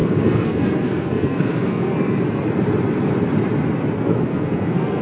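Tornado winds roaring around a car, heard from inside the cabin: a loud, steady, low rushing noise without a break.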